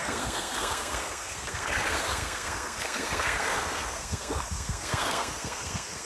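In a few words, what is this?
waves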